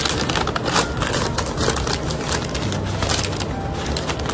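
Green paper plant wrapping crinkling and rustling as it is pulled open by hand, a string of small irregular crackles.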